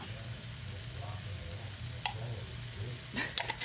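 Edamame pods and chopped garlic sizzling in oil in a nonstick frying pan, over a steady low hum. A single click comes about two seconds in, and a quick run of clicks and knocks near the end.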